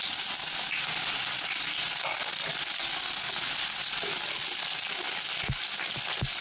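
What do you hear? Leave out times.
Chopped onions sizzling in hot oil in a kadhai, frying until they brown.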